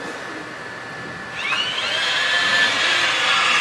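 Small wheeled robot's electric drive motors whining as it drives across the carpet. The whine starts about one and a half seconds in, rises quickly in pitch, then holds steady and grows louder as the robot comes closer.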